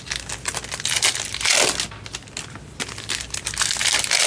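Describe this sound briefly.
Trading-card pack wrappers being torn open and crinkled by hand, in short scattered rustles.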